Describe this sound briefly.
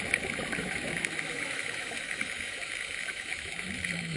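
Scuba diver breathing through a regulator underwater.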